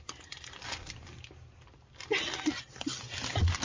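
Thin clear plastic bag of yarn crinkling as it is handled, faint at first. A few short vocal sounds come a little past halfway, and a dull thump near the end is the loudest sound.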